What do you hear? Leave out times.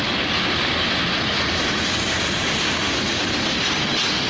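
Freight train cars, tank cars and covered hoppers, rolling steadily past: steel wheels running on the rails at an even level.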